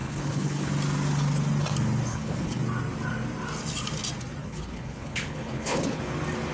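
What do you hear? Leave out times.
Background hum of road traffic, rising and fading as vehicles pass.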